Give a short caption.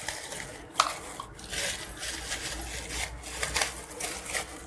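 Thin plastic spice packet crinkling and rustling as it is handled, with scattered light clicks.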